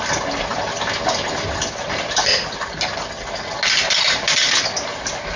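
Minced beef and carrots frying in a stainless-steel pot with a steady low sizzle. A single sharp knock comes about two and a half seconds in, and a loud crackling rush of about a second follows a little later.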